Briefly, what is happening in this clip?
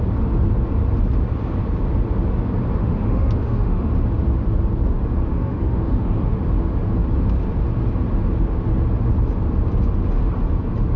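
Car cabin noise while driving at steady speed: a low, steady rumble of road and engine noise.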